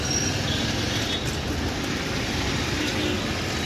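Steady road-traffic noise: cars and scooters running past with a dense low engine and tyre rumble.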